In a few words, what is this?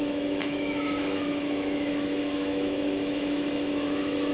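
computer keyboard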